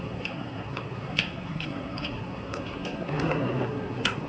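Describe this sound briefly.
Light, irregular clicks of a metal spoon against a small ceramic bowl, with soft chewing of raw salmon.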